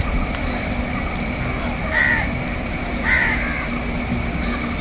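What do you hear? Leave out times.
Crow cawing.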